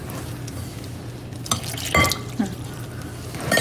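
A metal spoon stirring thick flour batter in a glass bowl. A little past halfway the spoon strikes the glass once in a sharp, ringing clink, which is the loudest sound. A short clatter of spoon against bowl follows near the end.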